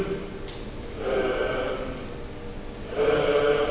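Recorded choir chanting in short phrases that come about every two seconds, with quieter gaps between them.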